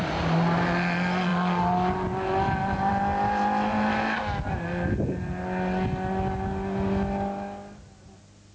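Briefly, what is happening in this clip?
Two rally car engines revving hard as the cars drive through tight tarmac bends, one after the other.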